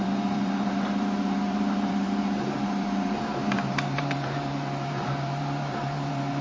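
Prusa i3-style 3D printer running a print: stepper motors humming at steady pitches, the note dropping lower partway through as the moves change, over the steady whir of the hotend cooling fan. A few light ticks come about three and a half seconds in.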